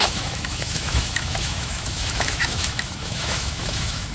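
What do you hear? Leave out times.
Footsteps of a person walking.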